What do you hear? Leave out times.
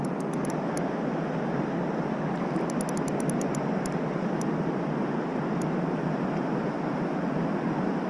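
Steady rush of flowing stream water over a shallow riffle.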